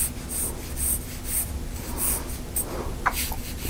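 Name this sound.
sketching strokes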